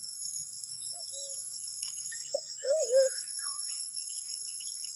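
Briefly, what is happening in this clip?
A pigeon cooing, short low two-part coos repeated about half a dozen times at irregular intervals, over a steady high drone of insects.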